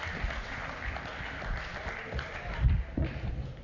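Audience applauding, the clapping thinning out near the end, with a low thump about three seconds in.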